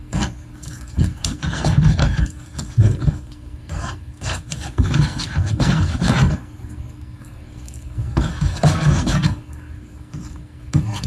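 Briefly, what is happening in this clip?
A spoon stirring thick instant chocolate rice porridge in a disposable cup: faint scraping and scratching against the cup's sides and bottom, in short irregular spells.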